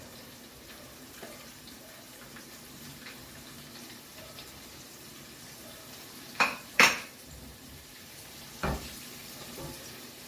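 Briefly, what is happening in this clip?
Clinks and knocks of cookware as breaded tempura is put into a pan of hot oil.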